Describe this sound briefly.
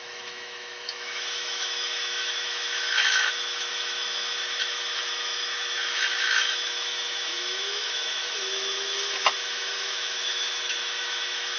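Wood lathe running with a steady motor hum while a paper towel rubs finish onto the spinning cherry wood, with a few brief louder rubbing scrapes.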